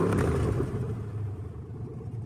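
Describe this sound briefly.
A 6.0-litre L76 V8 fitted with an LS9 camshaft idling on a test stand.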